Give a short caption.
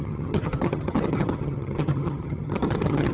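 A fireworks display: aerial shells and ground effects going off in a dense, continuous run of bangs and crackling, with a few louder swells along the way.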